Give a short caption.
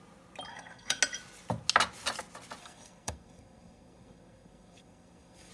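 Watercolour brush being rinsed in a glass water jar.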